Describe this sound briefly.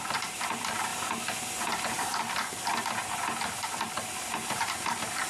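Wilesco D24 toy steam engine running fast, its exhaust steam hissing with rapid, closely spaced beats.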